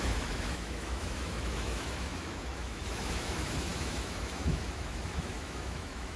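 Hurricane wind rushing steadily through an open screen door. Gusts buffet the microphone in an uneven low rumble.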